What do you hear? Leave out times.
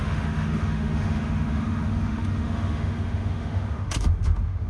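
Semi-truck diesel engine idling steadily.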